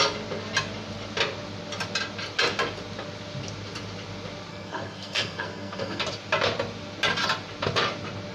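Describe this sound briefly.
Irregular clicks and knocks of a computer power supply's cable bundle and its plastic connectors being handled and moved against a metal PC case, with a faint steady low hum underneath.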